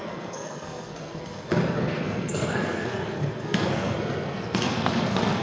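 Indoor futsal play on a wooden sports-hall floor: the ball being kicked and players' feet running, in a reverberant hall with faint shouts. Sharp kicks stand out near two seconds in and twice more later.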